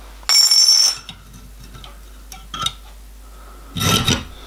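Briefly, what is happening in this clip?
A thin metal strip clamped in a bench vise is hand-filed and cut with a junior hacksaw: runs of quick, rasping back-and-forth strokes, with pauses and a few knocks between them.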